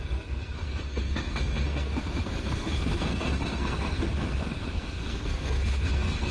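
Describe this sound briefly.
Freight train of open-top hopper cars rolling past, a steady heavy rumble with the wheels clicking over the rail joints.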